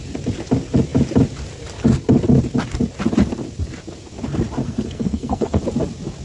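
Hands scrubbing and wiping the wet plastic body of a TVS Ntorq scooter during a wash: a run of short, irregular rubbing strokes, loudest about two seconds in.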